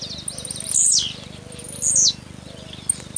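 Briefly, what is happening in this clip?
Small songbirds calling.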